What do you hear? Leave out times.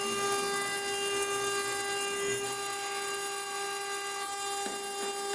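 A CNC router spindle runs at a steady high-pitched whine with several overtones while a conical engraving bit cuts into a water-cooled stone slab.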